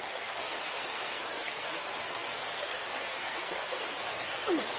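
Steady rushing of a river running over a stony bed. Near the end there is one short falling sound.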